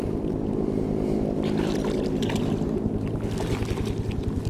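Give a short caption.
A motor running steadily, a low droning hum.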